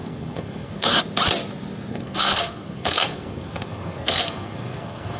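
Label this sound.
tools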